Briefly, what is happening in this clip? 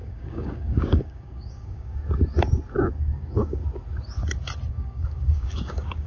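Outdoor forest ambience.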